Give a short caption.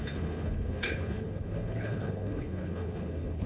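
Metal cutlery clinking against a ceramic plate while eating.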